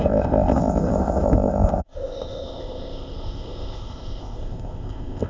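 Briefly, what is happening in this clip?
A scuba diver breathing through a demand regulator underwater.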